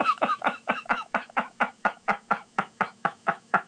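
A man laughing hard in a long run of short bursts, about four or five a second, growing fainter toward the end.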